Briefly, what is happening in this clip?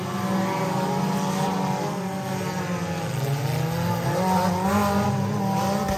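Engines of several figure-8 race cars running together on a dirt track, their overlapping pitches rising and falling as the cars accelerate and back off through the course.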